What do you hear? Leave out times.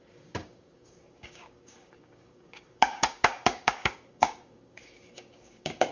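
Electric hand mixer running steadily, its beaters churning flour into Nutella batter in a glass bowl.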